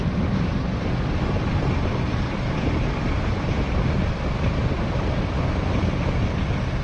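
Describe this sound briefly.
Motorcycle engine running while riding along, mixed with wind noise on the microphone.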